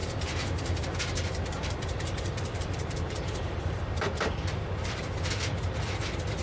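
Hand-cranked pepper grinder being turned over food: a long run of quick, gritty clicks, with two sharper knocks about halfway through. A steady low hum runs underneath.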